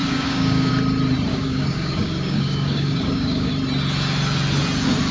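An engine running steadily, a low hum with a few small shifts in pitch.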